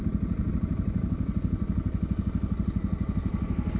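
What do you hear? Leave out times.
Yamaha Ténéré motorcycle being ridden over a gravel track, recorded from a helmet mount: the engine runs under dense wind and tyre noise on the loose surface.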